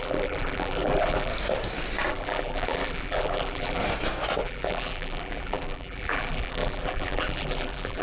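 Tiny plastic novelty hands rubbing and handling a rolled diamond-painting canvas to flatten it, making scattered clicks, taps and rustles.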